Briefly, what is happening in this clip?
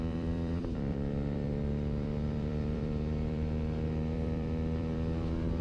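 Yamaha YZF-R125's single-cylinder four-stroke engine through a Danmoto aftermarket exhaust, heard from on board.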